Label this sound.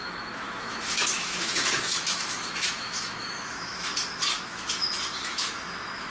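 birds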